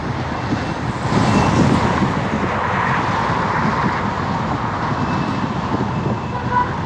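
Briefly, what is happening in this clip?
Busy highway traffic: a steady rumble of engines and tyres, with several louder swells as vehicles pass.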